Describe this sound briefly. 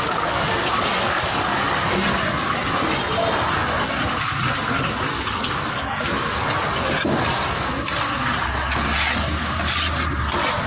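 Corn kernels and cheese sizzling on a flat-top griddle while two metal spatulas scrape and clack against the metal plate, chopping and heaping the pile.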